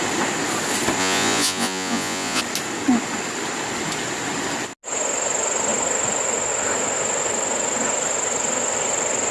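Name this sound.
stream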